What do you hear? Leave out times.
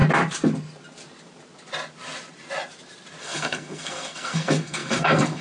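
Short scrapes and knocks of wooden strips being handled, in two clusters.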